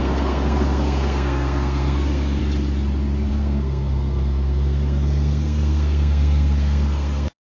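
Heavy diesel engine running steadily, a deep even hum with a slight swell late on. It cuts off suddenly near the end.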